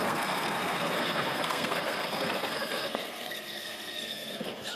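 Battery-powered toy John Deere Gator ride-on driving off, its plastic wheels crunching over gravel and its small motor whirring. The sound fades after about three seconds as it moves away onto grass.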